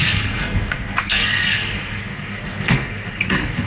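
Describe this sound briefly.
Scattered plastic clicks and knocks with short scraping rustles as the plastic chassis and parts of a robot vacuum are handled during disassembly.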